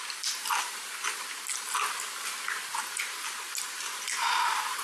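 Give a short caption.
Close-miked tabletop eating sounds: chopsticks clicking and picking up food as a kelp-leaf wrap of gwamegi, chili paste and vegetables is put together.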